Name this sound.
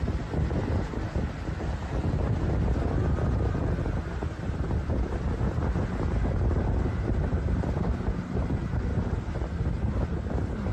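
wind noise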